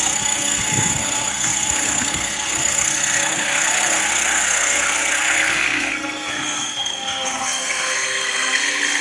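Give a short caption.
Electric radio-controlled scale helicopter running: a high motor whine with the whir of the main and tail rotors, steady throughout as it lifts off and hovers low.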